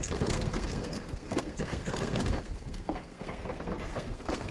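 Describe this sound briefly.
Mountain bike riding fast down a rough downhill trail.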